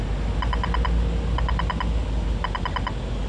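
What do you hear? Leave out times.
Audible signal of a Singapore pedestrian crossing push-button unit.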